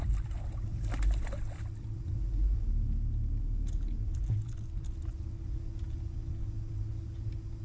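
Steady low rumble of wind buffeting an action camera's microphone on an open boat deck, with a faint steady hum underneath and a short noisy splash-like burst about a second in.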